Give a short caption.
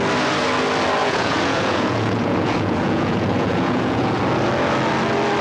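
Engines of several dirt-track stock cars running at speed as they lap the oval: a continuous loud drone whose pitch shifts as the cars come past.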